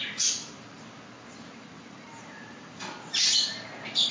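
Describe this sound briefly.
Birds squawking and chirping in short, sharp, high-pitched calls that come in bunches of several at a time.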